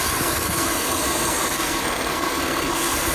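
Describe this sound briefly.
Car engine idling with a steady hiss over it from a vacuum leak: air being drawn into the intake system where it shouldn't.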